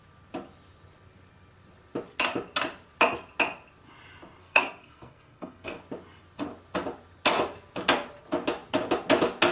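Steel axle and shim clinking against the motorcycle's front hub and fork legs as the axle is worked back and the shim dropped in: a run of irregular sharp metallic clinks and knocks, starting about two seconds in.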